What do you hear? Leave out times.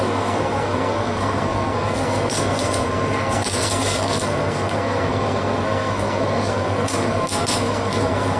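Small knife peeling onions by hand: scattered short scrapes, crackles and taps of the blade and dry papery skins.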